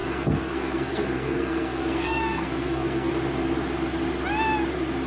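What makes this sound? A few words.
cat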